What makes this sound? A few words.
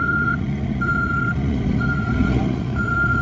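reversing alarm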